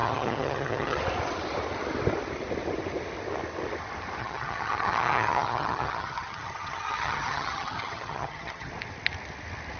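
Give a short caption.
Riding a bicycle along a road shoulder: wind buffeting the microphone over tyre noise on asphalt, with cars passing now and then.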